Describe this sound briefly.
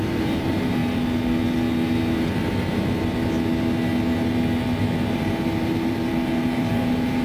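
Cabin noise of a Boeing 737-800 at takeoff thrust as it lifts off and climbs: its CFM56-7B jet engines running steadily, with several steady hum tones over the rush of air.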